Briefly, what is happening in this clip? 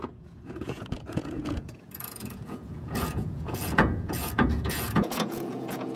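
A ratchet wrench with an 18 mm socket ratcheting as the brake caliper bolts are run down tight.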